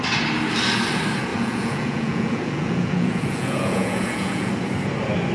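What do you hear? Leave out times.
Glassblowing studio's gas-fired glory hole and furnaces running with a steady noise, the burner flame close by as a piece is reheated.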